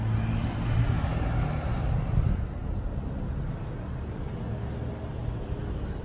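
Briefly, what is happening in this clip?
A motor vehicle driving past.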